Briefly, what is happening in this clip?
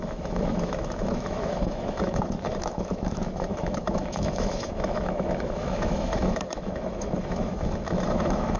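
Bike riding over a rough, rocky trail: a steady rumbling noise dense with small knocks and rattles from the bike bouncing over stones.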